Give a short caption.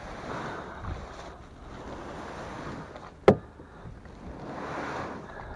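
Plastic hull of a Tuna Pro sit-on-top fishing kayak being dragged through tall grass, a rustling, scraping swish that swells and fades.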